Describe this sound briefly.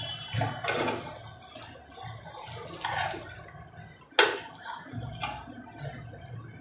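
Uttapam cooking in oil on a hot pan, crackling and sizzling, with a metal spatula scraping and tapping against the pan a few times.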